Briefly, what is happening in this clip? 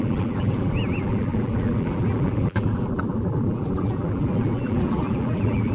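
Small birds chirping and calling repeatedly in short, high notes.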